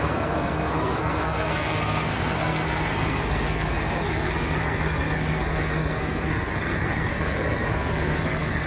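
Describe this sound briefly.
Diesel engine of a 2011 Peterbilt 348 garbage truck idling steadily.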